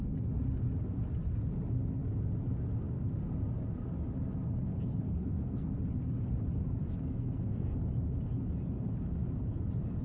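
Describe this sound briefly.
A car driving along a paved road: a steady low engine drone with road noise.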